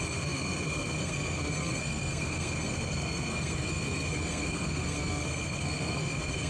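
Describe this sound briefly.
Window air conditioner running steadily: an even rush of air from its fan over a low hum, with a steady high tone on top.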